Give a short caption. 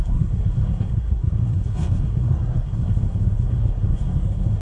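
VW Golf Mk1 four-cylinder race car engine heard from inside the cabin, running loud and steady at near-constant revs.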